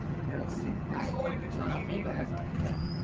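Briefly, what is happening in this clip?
Inside the front car of a Toronto subway train (TTC H6 car), running out of a station and into the tunnel.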